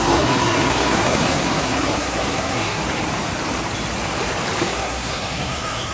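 Seawater rushing at the shore, a steady rushing noise without distinct wave breaks.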